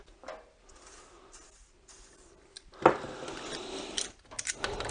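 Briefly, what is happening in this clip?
Metal clicks and clinks of pliers working a freshly freed, previously seized handbrake lever mechanism clamped in a bench vise.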